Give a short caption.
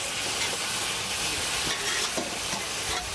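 Browned meat sizzling and frying in an aluminium pot, a steady hiss.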